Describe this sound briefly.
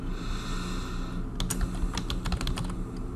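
Computer keyboard typing: runs of quick key clicks.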